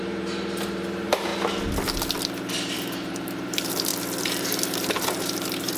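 Electric coolant pump running with a steady hum, a little water still inside it splashing and gurgling through. Its hum shifts about one and a half seconds in with a brief low surge, and a few light clicks sit over it.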